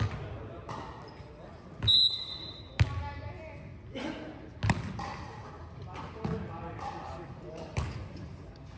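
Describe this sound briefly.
Volleyball being hit and bounced in a large gym: a string of sharp slaps and thuds of hands on the ball.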